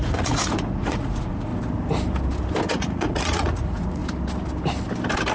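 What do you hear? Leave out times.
Irregular light clinks and scrapes of a thin sheet-steel patch panel being handled and pressed against the car's body metal.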